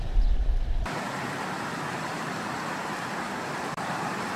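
Steady rush of water flowing in a shallow river, a constant even hiss that starts abruptly about a second in, after a brief low rumble.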